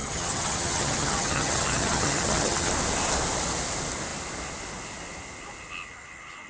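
Steady rushing hiss-like noise with no distinct events, fading down over the last couple of seconds.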